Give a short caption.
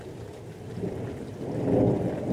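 Thunderstorm: rain falling steadily.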